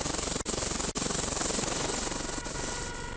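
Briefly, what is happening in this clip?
Helicopter running.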